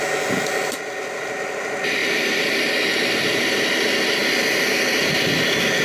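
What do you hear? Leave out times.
Radio-controlled Tiger tank's simulated engine sound running steadily.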